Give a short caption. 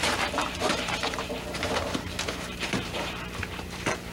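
Irregular knocks and scuffling as an unbroken draft horse struggles against its ropes while being handled for its feet, with the steady hum of an old camcorder underneath.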